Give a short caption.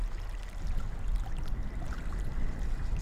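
Wind buffeting the microphone in a steady low rumble over small waves lapping at a lakeshore.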